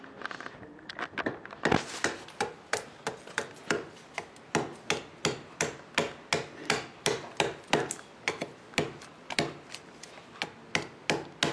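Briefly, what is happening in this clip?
A small hand adze chopping out the bowl of a wooden spoon.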